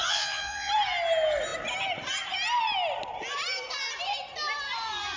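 Children's high-pitched voices calling out and squealing over one another during play, their pitch sliding up and down.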